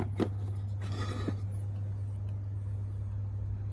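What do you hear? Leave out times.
Cat eating wet food from a ceramic bowl.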